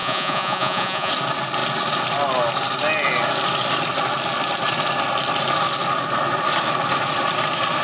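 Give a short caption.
Chicken wings sizzling in buffalo wing sauce in a carbon steel skillet inside a pellet grill, over the steady hum of the grill's fan, while tongs stir the wings.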